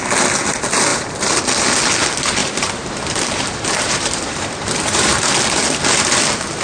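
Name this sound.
cat tunnel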